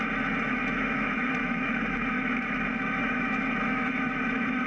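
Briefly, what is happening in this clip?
BMW F650 GS motorcycle cruising steadily at highway speed: an even engine drone mixed with wind and road noise, heard from a camera mounted on the bike.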